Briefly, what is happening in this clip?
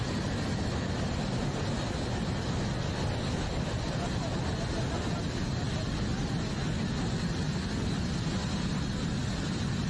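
Loud, steady rush of a fast-flowing flash-flood torrent of muddy water.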